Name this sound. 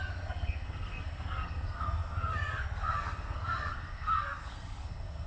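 crow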